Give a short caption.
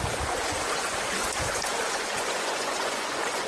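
Shallow, rocky stream running over stones: a steady, even rush and gurgle of water. A few brief low thumps break in.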